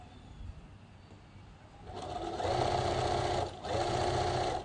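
Electric domestic sewing machine stitching a seam through pinned cotton fabric. It starts about two seconds in, runs fast and steadily, pauses briefly, runs again, and stops near the end.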